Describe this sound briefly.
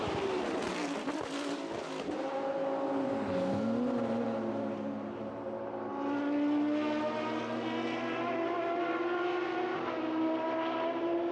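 Dallara SP1's Judd GV4 4.0-litre V10 racing engine at high revs: the pitch climbs through the gears with short drops at each upshift.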